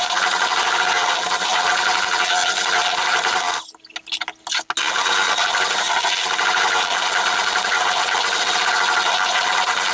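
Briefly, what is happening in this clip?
Electric hand mixer running steadily, its beaters whipping chilled cream in a plastic bowl to double its volume.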